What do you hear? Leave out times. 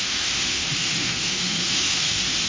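Sliced pumpkin, onion and chopped tomato sizzling steadily in oil in a frying pan on a low flame while a spatula stirs them.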